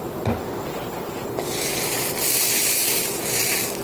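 A single sharp click about half a second in, then a soft hiss of food sizzling on a hot grill that swells for about a second in the middle and dies away.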